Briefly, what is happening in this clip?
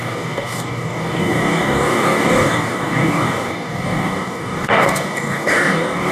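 Coffee sipped from a mug.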